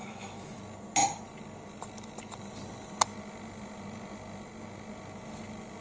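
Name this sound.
clicks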